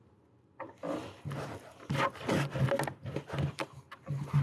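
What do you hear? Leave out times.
Hands and a clay sculpting tool rubbing, scraping and knocking on a wooden tabletop close to the microphone.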